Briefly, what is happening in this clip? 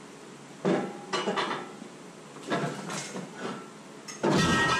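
Irregular metal-on-metal clanks and bangs, about a dozen strikes each with a short ring, from steel bars and pipe rollers working a heavy cast-iron lathe off onto a skate.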